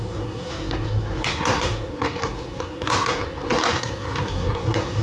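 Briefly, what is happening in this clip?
Plastic bags crinkling and dry spice flakes pouring into glass jars, with irregular clicks and knocks of jar lids and glass set down on a stone counter.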